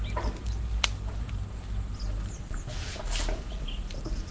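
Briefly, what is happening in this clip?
Cooking sounds: a wooden spoon stirring chopped celery in a frying pan on a portable gas burner, with scattered clanks of pots, lids and bowls.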